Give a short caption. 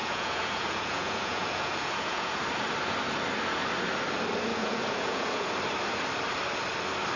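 Steady rushing noise of a tow truck's engine as it rolls slowly into a touchless truck wash bay, mixed with the running water and pumps of the wash.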